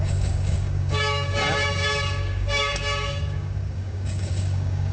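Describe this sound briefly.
A steady low engine hum from a running engine, under light metallic clicks from hand tools on the valve gear of an open diesel cylinder head.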